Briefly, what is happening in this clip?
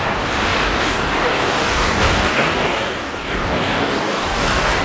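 Small sea waves breaking and washing up a sandy shore.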